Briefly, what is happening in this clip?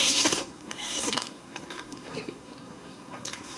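A person eating a forkful of wide rice noodles.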